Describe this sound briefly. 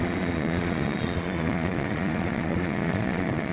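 Sonalika DI-50 RX tractor's diesel engine running steadily at a constant pace while the tractor drives along a paved road, heard from the driver's seat.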